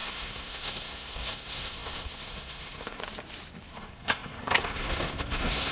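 Dry fallen leaves crunching and rustling, with scattered clicks. Near the end a mountain bike rolls through the leaves close by, and the rustle grows louder.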